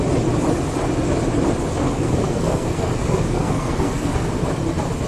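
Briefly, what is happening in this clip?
Silver Nankai commuter electric train passing close by: the steady rumble and clatter of its wheels on the rails.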